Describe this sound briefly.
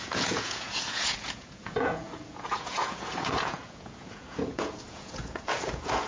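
Bicycle parts and hand tools being handled on a workbench: scattered clicks, knocks and scrapes from working a shifter and cable, fitting a tyre onto a wheel, and threading a bottom-bracket facing tool into the frame.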